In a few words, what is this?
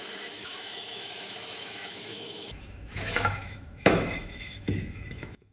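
band saw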